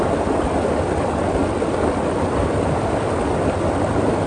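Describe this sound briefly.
Stream water running over and between rocks, a steady rushing sound.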